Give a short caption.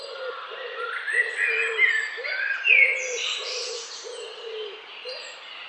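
Small songbirds twittering and chirping in bursts of quick, high notes.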